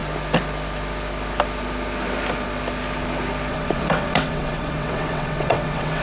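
A steady low hum with a handful of short, sharp clicks and knocks scattered through it, the three loudest in the second half.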